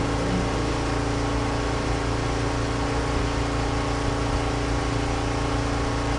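Steady background hum and hiss with several constant low tones. It stays level throughout, with no clicks or other events.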